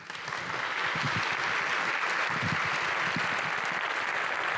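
Audience applauding, building up over the first second or so and then holding steady.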